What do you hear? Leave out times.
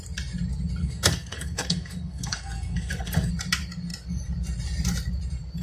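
Irregular plastic clicks and taps from hands working parts inside an opened inkjet printer, over a low steady hum.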